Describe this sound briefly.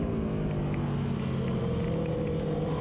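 Motorcycle engine running hard on a racetrack.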